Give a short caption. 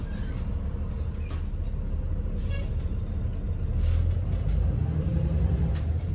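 Gillig Phantom transit bus heard from inside the cabin while under way: a steady low engine and road rumble, with a few sharp rattles from the body and fittings.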